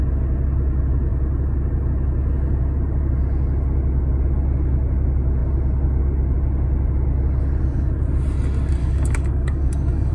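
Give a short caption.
Car engine idling, a steady low rumble heard inside the cabin, with a few brief rustles from a cardboard box being handled.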